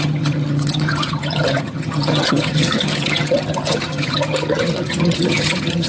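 A plastic bag of liquid being handled and untied: the plastic crinkling and the liquid sloshing inside, with scattered small clicks and one sharper click a little before halfway.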